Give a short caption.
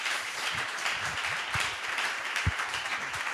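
Audience applauding: many hands clapping in a dense, even patter, with a few dull low thumps.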